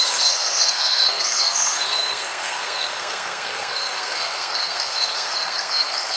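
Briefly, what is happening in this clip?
A small songbird singing two phrases of rapid, repeated high notes.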